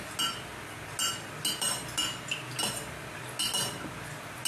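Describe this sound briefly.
Metal kitchen utensils clinking: a string of sharp, ringing clinks at uneven intervals.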